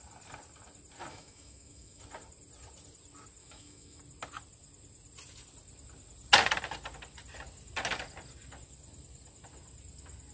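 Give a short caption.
Scattered knocks, clacks and rustles of bamboo poles being handled and laid on a bamboo frame, the loudest a single sharp knock late on. A steady high insect drone runs underneath.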